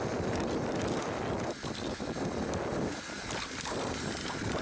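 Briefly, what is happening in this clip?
Wind buffeting the microphone over the rumble of a YT Capra enduro mountain bike's tyres on a dry dirt trail, with frequent irregular knocks and rattles as the bike hits bumps at speed.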